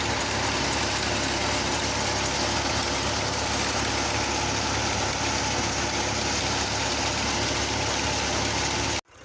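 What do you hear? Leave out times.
Tractor-powered, belt-driven threshing machine running steadily under load as mustard stalks are fed in, with the tractor's engine droning underneath.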